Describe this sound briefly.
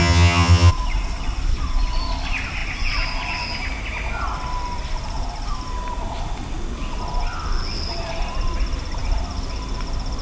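Countryside birdsong.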